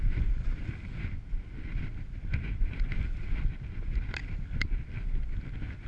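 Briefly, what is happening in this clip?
Skis running downhill through tracked-up powder, with wind rushing over the camera microphone in gusts and a few sharp clicks scattered through.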